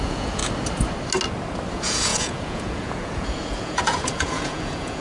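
Sharp clicks from the knob and igniter of a Jetboil camp stove, then a brief hiss of gas as the burner lights. About three and a half seconds in come a few metallic clinks as a pan is set on the stove's pot supports, over a faint steady burner hiss.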